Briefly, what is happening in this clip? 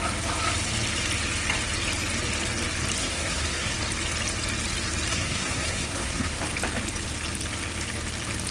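Sautéed garlic and onions sizzling in oil in a frying pan, with tomato sauce just poured in.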